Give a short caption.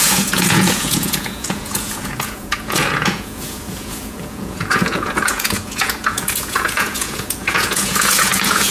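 Plastic toy trucks being handled, pushed and set down among a pile of wrapped candy sticks on a wooden floor: irregular clattering and rustling in bursts, with short lulls in between.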